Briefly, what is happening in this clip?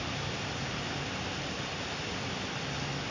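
Rain falling steadily in a thunderstorm, with low, uneven rumbles of thunder underneath.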